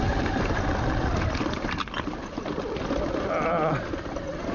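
Sur-Ron electric dirt bike climbing a loose, pebbly hill: a dense rumbling of tyres churning over stones, with a sharp clatter about two seconds in and a brief wavering tone near four seconds.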